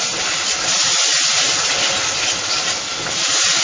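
Tomato sauce sizzling in a stainless-steel saucepan over fried spices, stirred with a silicone spatula: a steady hiss that swells a little about a second in and again near the end.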